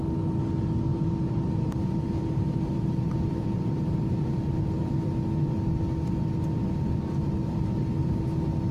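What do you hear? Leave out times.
Airliner cabin noise while taxiing after landing, heard from a window seat: the jet engines at idle give a steady low drone with a steady hum and a fainter whine above it.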